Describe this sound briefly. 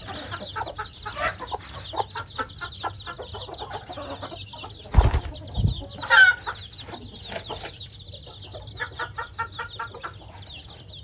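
A brood of week-old chicks peeping continuously in a dense, high chorus, with single louder, falling peeps standing out now and then.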